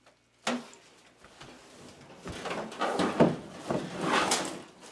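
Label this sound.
furnace cabinet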